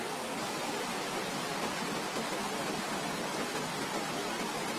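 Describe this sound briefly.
Waterfall: a steady, unchanging rush of falling water.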